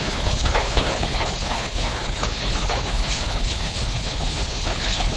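Chalkboard eraser wiping across a chalkboard: a continuous scrubbing hiss made of repeated strokes.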